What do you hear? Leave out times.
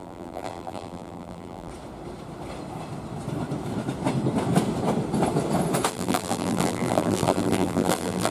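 Joshin Electric Railway 700 series electric train, a converted JR 107 series, rolling slowly past on a shunting move.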